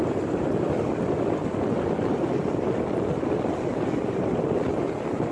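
Wind buffeting the microphone: a steady, uneven rush with no distinct events.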